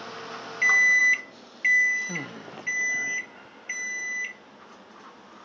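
Microwave oven running with a steady hum that stops about a second in as the cook cycle ends. It then beeps four times, about a second apart, each beep half a second long, the first two the loudest, signalling that the food is done.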